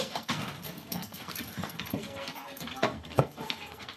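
A dog up close, scuffling and pushing about with a few short whines, among scattered knocks and rustling.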